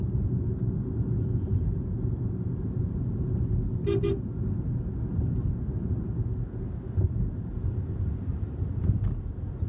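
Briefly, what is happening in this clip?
Steady low rumble of a car's engine and tyres heard from inside the cabin while driving.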